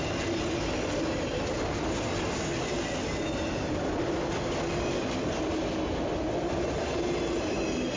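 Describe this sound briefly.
CSX freight train of empty autorack cars rolling past at close range: a steady loud rumble and clatter of steel wheels on rail, with a wavering undertone and scattered high-pitched wheel squeal.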